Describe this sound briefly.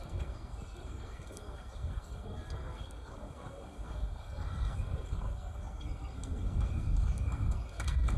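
Wind rumbling on the microphone, with faint distant voices.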